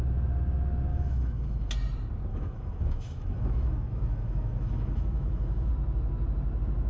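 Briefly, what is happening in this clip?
Shacman X3000 heavy truck's diesel engine heard from inside the cab, a steady low drone whose pitch slowly climbs as the fully loaded truck pulls along.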